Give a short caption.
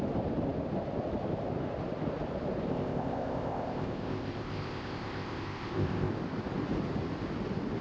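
Steady rushing wind on the microphone, mixed with tyre roar from a vehicle driving at road speed on a concrete road.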